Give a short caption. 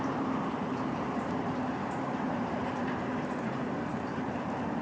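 Engines of the offshore vessel Normand Ranger running as it passes close by.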